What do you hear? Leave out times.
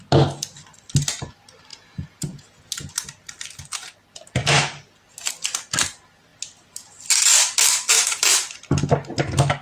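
Sellotape being pulled off the roll, cut with scissors and pressed around the edge of a resin clock face: irregular clicks, snips and short rasps.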